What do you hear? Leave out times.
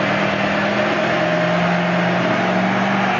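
Duramax 6.6L V8 turbo diesel running on a chassis dynamometer, its revs holding steady.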